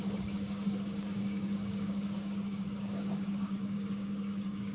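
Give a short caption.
Siemens WD14H420 washer-dryer running with its top cover off.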